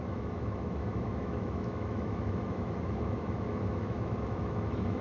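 Steady low hum of a car, heard from inside the cabin. It steps up a little at the very start, then holds even.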